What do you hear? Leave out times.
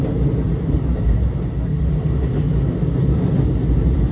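Running noise inside a JR West 223 series 2000-subseries trailer car (SaHa 223-2096): a loud, steady rumble of wheels on rail as the train slows toward a station stop.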